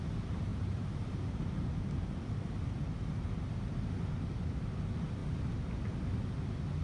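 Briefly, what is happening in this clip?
Steady, unbroken rushing of a fast-flowing river over rapids, heaviest in the low range.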